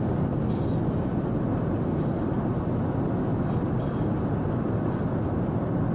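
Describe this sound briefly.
Steady road noise of a car driving along, heard from inside the cabin: an even rumble of tyres and engine with no changes, and a few faint light ticks.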